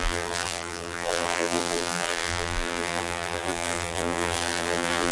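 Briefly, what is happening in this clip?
Shallow surf washing onto a sandy beach, and water splashing as a hooked bull shark thrashes in the wash. Wind rumbles on the microphone throughout.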